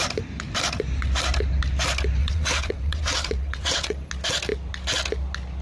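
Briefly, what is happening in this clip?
CYMA M14 airsoft electric rifle firing.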